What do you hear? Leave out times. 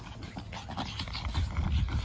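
Pekingese dogs panting and scuffling at play on grass.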